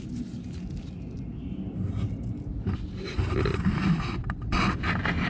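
Warm engine oil draining from a Fumoto drain valve through a tube into a plastic jug: an irregular, splashy trickle that grows louder about three seconds in.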